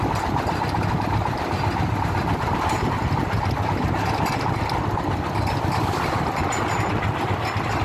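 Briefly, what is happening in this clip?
A công nông farm truck's single-cylinder diesel engine chugging steadily as the truck drives along, heard from close behind.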